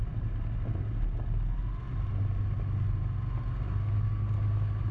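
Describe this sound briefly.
Tecnam P92 light aircraft's piston engine and propeller, heard inside the cockpit while the plane rolls over grass.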